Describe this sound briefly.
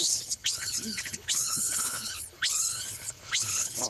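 Baby macaque screaming.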